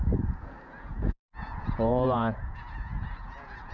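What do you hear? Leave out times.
Geese calling: a steady chatter of many geese.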